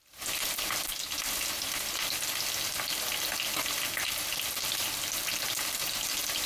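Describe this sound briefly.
Breaded chops and potato slices sizzling in hot oil in a frying-pan insert on a REDMOND multicooker, a steady hiss full of small crackles and pops.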